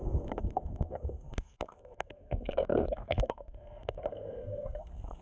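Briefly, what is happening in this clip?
Muffled water sound picked up by a waterproof GoPro held at and just under the surface: sloshing and gurgling that swells and fades, with frequent short knocks and clicks.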